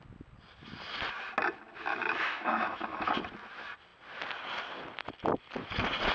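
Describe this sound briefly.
Irregular rustling and scraping close to the microphone, with a couple of sharp knocks: a bobcat rubbing its body against a trail camera.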